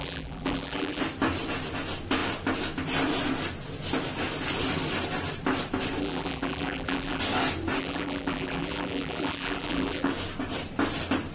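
Chalk writing on a chalkboard: a steady scratching of the chalk against the board, broken by many short taps as each stroke lands. It dies away about a second before the end.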